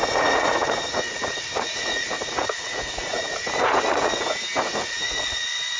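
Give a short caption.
Sped-up sound of a Coleman propane camp stove burner heating a pot of water, heard as a high-pitched squealing. It has steady thin tones and irregular clusters of sharp short chirps.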